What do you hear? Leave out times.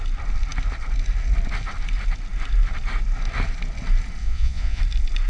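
Riding a bicycle on a wet, cracked road: wind rumbling on the helmet-mounted action camera's microphone over steady tyre noise, with scattered clicks and rattles from the bike as it goes over the rough pavement.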